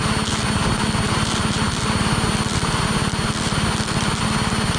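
Single-engine light aircraft's engine and propeller droning steadily in flight, heard inside the cockpit, with a fast, even pulsing and a steady hum.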